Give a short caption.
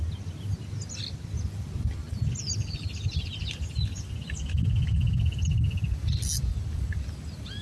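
Birds calling at a lakeside: a short rattling trill.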